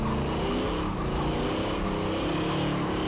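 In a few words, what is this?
car burnout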